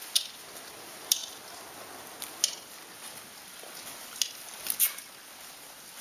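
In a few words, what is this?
clicks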